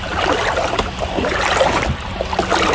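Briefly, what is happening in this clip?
Footsteps wading through shallow seawater.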